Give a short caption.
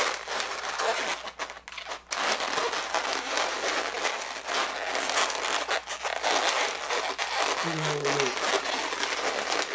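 Latex twisting balloon being twisted and worked by hand: continuous rubbery squeaking and crackling as the inflated latex rubs against itself and the fingers.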